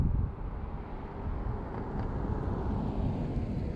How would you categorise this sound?
Sound effects > Vehicles